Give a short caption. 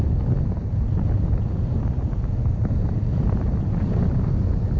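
Wind buffeting the microphone over the steady low rumble of a car driving along the road.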